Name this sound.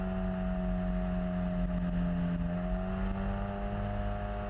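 scooter engine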